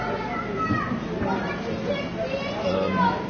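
Children's high voices talking and calling out in the background.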